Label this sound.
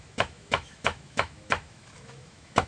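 knife chopping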